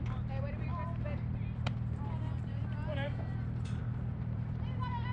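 Spectators and players shouting and calling out across a softball field, with a few sharp knocks and a steady low hum underneath.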